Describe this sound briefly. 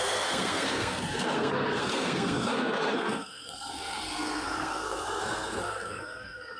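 A truck driving over the steel grating of a ferry's vehicle ramp close by: a loud rushing noise of tyres on the metal plates with several clanks and knocks.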